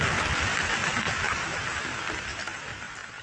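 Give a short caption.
Heavy rain falling onto muddy standing runoff water: a steady hiss of countless small splashes and patters.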